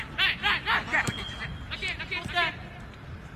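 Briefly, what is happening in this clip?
Players' voices shouting calls to each other during a football match, in a few louder bursts between quieter talk.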